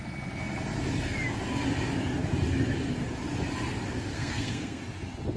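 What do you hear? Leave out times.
Two coupled DB class 612 diesel tilting multiple units running through the station at speed.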